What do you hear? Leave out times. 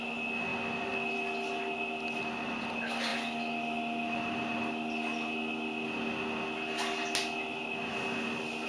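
Washing machine running: a steady motor hum made of several constant tones.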